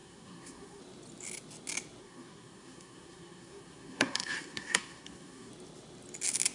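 Kitchen scissors cutting the fins and tails off sardines: a few separate sharp snips, the loudest about three and a half seconds in and a quick cluster near the end, over a faint steady hum.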